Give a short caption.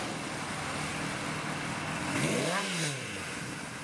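Kawasaki Z1's 903 cc air-cooled inline-four idling.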